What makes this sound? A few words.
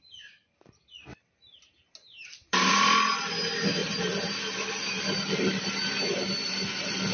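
jigsaw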